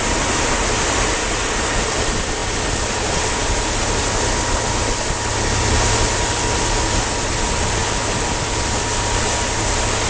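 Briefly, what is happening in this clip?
72-volt, 15 hp electric outboard motor opened up to near full throttle.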